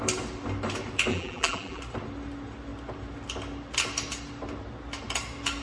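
Straight-cut aviation snips cutting into light-gauge steel stud track: a series of sharp metallic snips at irregular intervals, with a steady low hum underneath.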